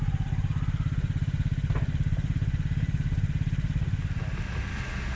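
A nearby engine running steadily with a fast, even pulse, with a sharp knock near the end.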